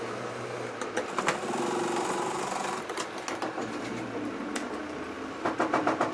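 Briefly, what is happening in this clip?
Industrial sewing machine stitching leather in short runs of rapid needle strokes, stopping and starting again many times.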